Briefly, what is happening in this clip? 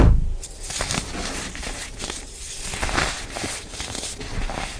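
Hands squeezing and crumbling packed baking soda powder, a soft crunching and crackling with powder sifting through the fingers. A few sharper crunches stand out.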